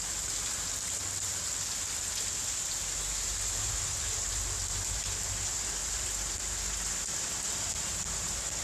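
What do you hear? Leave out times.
Steady rain falling on a tiled roof and a puddled courtyard: an even hiss with scattered ticks of single drops.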